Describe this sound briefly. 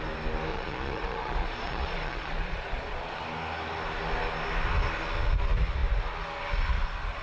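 Quest Kodiak 100 floatplane's PT6A turboprop and propeller running at low taxi power while it taxis on the water: a steady drone with a row of even propeller tones.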